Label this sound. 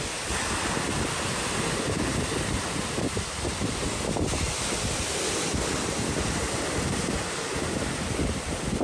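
wind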